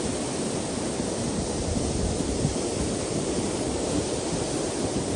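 Ocean surf breaking and washing up a sandy beach, a steady rushing noise that swells and eases, with wind rumbling on the microphone.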